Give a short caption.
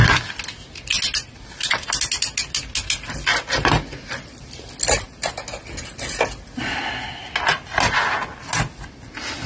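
Clicks, knocks and clatter of craft tools, a metal ruler and a craft knife, being picked up and set down on a cutting mat.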